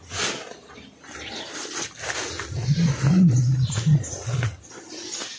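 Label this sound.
animal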